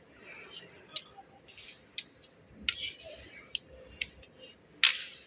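Wooden xiangqi (Chinese chess) pieces clicking as they are handled and moved. There are single sharp clicks every second or so, and the loudest comes about five seconds in.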